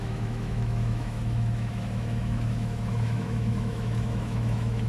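Inboard engine of a boat under way, running steadily with a low hum, over the wash of water and wind.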